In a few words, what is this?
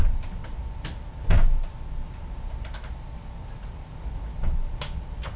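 knock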